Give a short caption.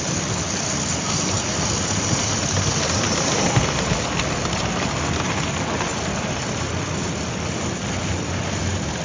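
Gauge 1 model train running on the layout's track, a steady rumble and rattle mixed with the general background noise of the exhibition hall.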